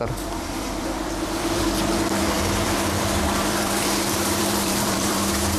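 A machine running steadily, a constant hum with a low, even drone that grows slightly louder about two seconds in.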